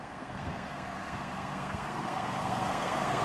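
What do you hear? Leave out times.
Pickup truck driving past on an asphalt road.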